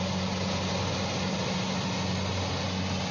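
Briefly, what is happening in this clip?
Kubota DC-70 combine harvester working.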